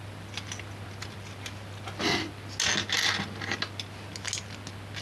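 Plastic Wilko Blox building bricks clicking and rattling as they are handled and pressed together: scattered light clicks, with a louder cluster a little past halfway, the sharpest click about three seconds in.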